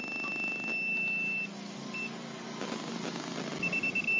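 MECO clamp meter beeping in continuity mode, signalling a closed circuit where the probes make contact. One steady high beep for about a second and a half, a short blip a little after two seconds, then broken beeping again near the end.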